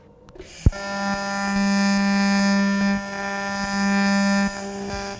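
TIG welding arc on titanium pipe: a sharp crack about a second in as the arc strikes, then a steady electric buzz for about four and a half seconds that stops just before the end.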